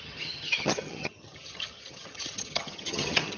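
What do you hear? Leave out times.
A spoon clinking and scraping against a stainless steel bowl as a thick marinade paste is mixed, with irregular knocks.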